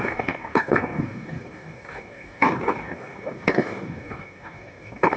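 A tennis serve and rally: sharp racket-on-ball hits and ball bounces about every second or so, each ringing briefly in a large indoor tennis hall.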